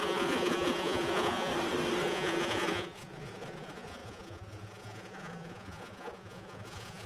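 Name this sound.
motor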